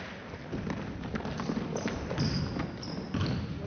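Basketball game play on a gym court: the ball bouncing in repeated thuds, with several short high sneaker squeaks on the floor about one and a half to two and a half seconds in, over a murmur of the crowd.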